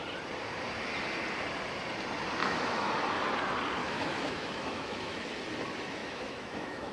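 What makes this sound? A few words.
freight train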